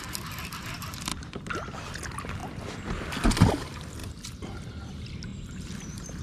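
Water sloshing and trickling as a small bass is scooped up in a landing net beside a kayak, with light knocks of handling against the plastic hull. A louder thump with a splash comes about halfway through.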